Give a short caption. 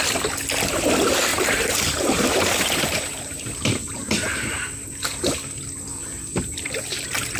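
Wooden rowboat being rowed by hand: irregular knocks of the oars against the boat, with the splash and wash of water.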